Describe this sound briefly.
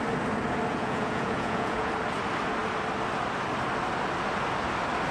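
Steady, continuous vehicle noise that stays at an even loudness throughout, with a faint hum in it.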